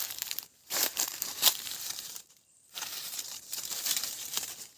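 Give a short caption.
Dry fallen leaves crackling and rustling in several bursts as a hand sorts through them and picks them up from the ground.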